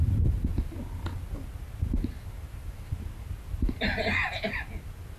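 Soft low thumps and rustling, the loudest about half a second in and again about two seconds in, with a short raspy burst of sound near the end.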